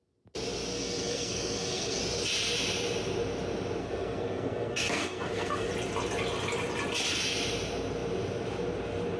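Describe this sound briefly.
Rail-car toilet with a stainless steel bowl going through its flush cycle: a steady running noise with a hum, three short hissing sprays of rinse water, and two sharp knocks between them.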